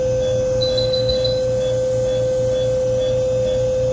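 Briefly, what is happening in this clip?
Electrosurgical unit's steady single-pitched activation tone, sounding while the electrocautery pencil is energized to cut and coagulate tissue.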